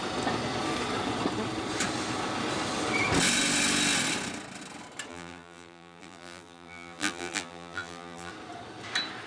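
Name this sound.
block machine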